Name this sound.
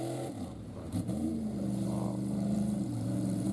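truck engine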